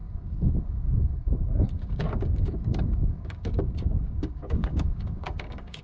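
Wind buffeting the microphone, and from about two seconds in a quick run of sharp splashes and slaps from a hooked fish thrashing as it is brought to the boat and landed on the deck.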